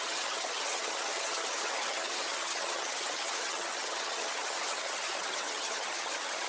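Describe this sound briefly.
Steady rainfall, an even hiss of many drops with no breaks or changes.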